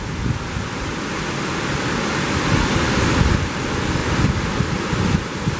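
Waterfall: the steady rush of a tall fall of water plunging onto rocks, growing a little louder about halfway through, with wind buffeting the microphone.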